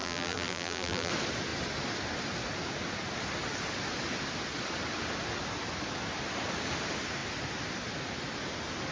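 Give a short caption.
Small waves breaking and washing up onto a sandy beach.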